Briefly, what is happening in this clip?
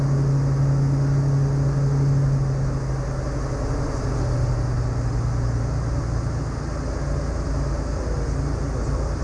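Rotax 912 four-cylinder engine and propeller of a Diamond DA20 Katana droning inside the cockpit, with a steady low propeller tone.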